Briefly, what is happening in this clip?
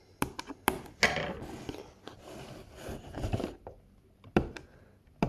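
Cardboard toy box being handled and pried at by hand: irregular taps and knocks, with scraping and rubbing of the cardboard between them, and the box now and then knocking on the tabletop.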